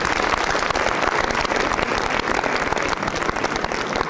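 Audience applauding: many hands clapping at once in a dense, steady applause.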